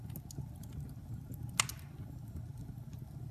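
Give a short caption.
Wood fire burning in a fireplace.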